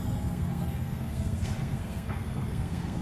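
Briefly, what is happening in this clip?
City bus running low and steady in slow traffic, heard from inside the cabin.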